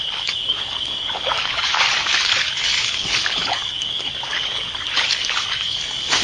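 Burning pine straw crackling, with many sharp irregular pops over a rushing hiss, as a runaway ground fire spreads. A steady high-pitched whine sits underneath.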